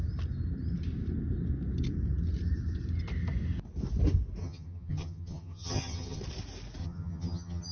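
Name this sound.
birds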